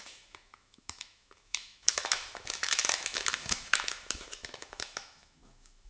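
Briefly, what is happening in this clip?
Packaging rustled and crinkled by gloved hands: scattered rustles and clicks.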